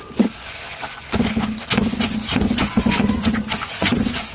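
Wooden pestle pounding garlic, shallots, chilies and peanuts in a clay mortar: a run of dull knocks at an uneven pace, with a spoon scraping the mix. A low droning sound runs underneath from about one and a half seconds in until near the end.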